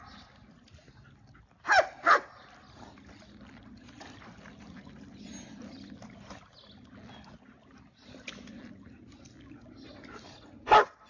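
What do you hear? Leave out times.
A dog barking in short, sharp barks.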